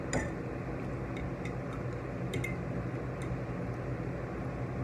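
Metal fork clicking against a plate a handful of times, the sharpest click near the start, some with a short ring, over a steady low room hum.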